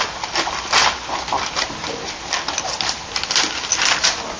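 Newspaper crinkling and rustling under English Bulldog puppies' paws as they walk over it: a run of irregular crackles and taps, louder about a second in and again near the end.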